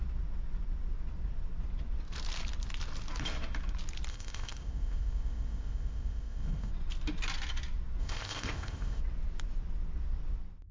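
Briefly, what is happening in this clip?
Steady low drone of the ferry's engines, with short clattering knocks from vending machines.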